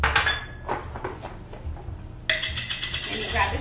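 Kitchenware clinking and scraping against a glass bowl: a sharp clink about a quarter second in, a few light knocks, then a scrape over the last second and a half as chopped onion goes into the dip.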